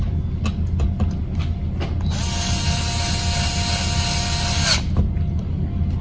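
Small electric precision screwdriver whirring for about two and a half seconds, spinning up and winding down, as it drives a screw into the laptop's battery bracket. Light clicks of the bit against metal come before it.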